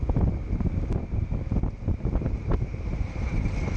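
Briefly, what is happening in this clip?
Wind buffeting the microphone of a moving camera riding along with a bicycle, a dense irregular rumble with road noise underneath. A thin steady high whine runs through it.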